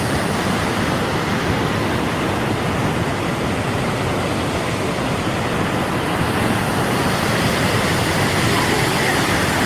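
Purwa waterfall in heavy flow: a loud, steady rush of falling water with no breaks.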